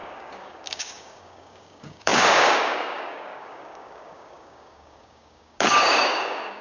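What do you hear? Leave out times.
Handgun shots at steel targets: two shots in quick succession.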